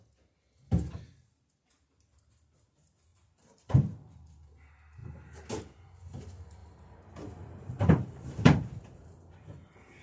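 Scattered sharp knocks and clunks of work on a wooden dory's rails: about half a dozen hits at uneven gaps, the two loudest about half a second apart near the end.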